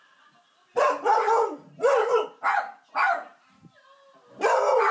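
Husky-type dog barking: a run of about five loud barks starting about a second in, then a longer, drawn-out bark near the end.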